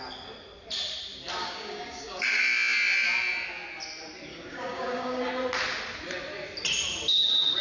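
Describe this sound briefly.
Echoing gymnasium sound during a stoppage in play.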